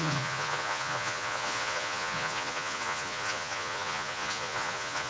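Gongura (sorrel) leaves frying in hot oil in a pot, with a steady sizzle.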